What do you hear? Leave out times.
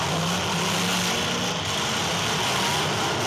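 Several demolition derby car engines revving hard at once, their pitches rising and falling over one another, loud and continuous.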